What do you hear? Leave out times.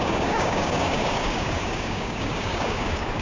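Sea surf: waves breaking and washing in, the hiss of the water rising and falling in several slow surges.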